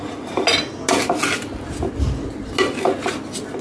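A spoon stirring cut carrot sticks and raw mango pieces in an earthenware bowl, scraping and knocking against the bowl with a few sharp clinks, the loudest just after a second in.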